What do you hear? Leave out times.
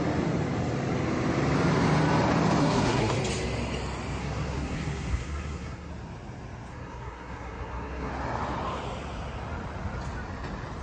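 Articulated lorry's diesel engine passing close by.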